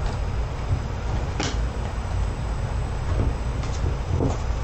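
A few faint, scattered clicks and taps of trading cards handled by hand, as a stack is picked up and flipped through.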